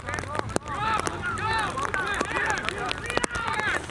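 Rugby players shouting calls to each other during open play, several short voices overlapping, with scattered light ticks over the top.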